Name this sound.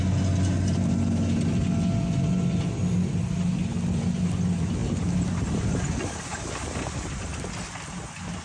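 tractor engine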